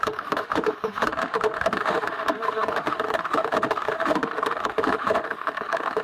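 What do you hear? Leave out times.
Dirt bike engine running as the bike is ridden over rough trail, heard through an onboard microphone, with constant rattling and knocking from the bike over the bumps.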